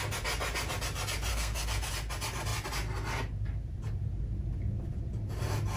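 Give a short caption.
A pastel pencil scratching faintly across pastel paper in many quick, short strokes as lines are sketched.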